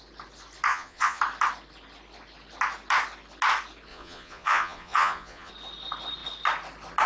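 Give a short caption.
Chalk writing on a blackboard: a string of short, irregular taps and scrapes as the letters are written.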